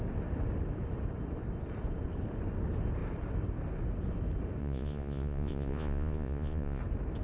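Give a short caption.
Onboard in-flight noise of a foamboard RC plane: wind rushing over the camera's microphone mixed with its brushless motor and propeller.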